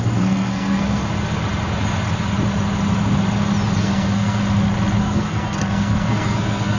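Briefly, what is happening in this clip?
Small diesel locomotive's engine running with a steady low hum as it hauls a single coach.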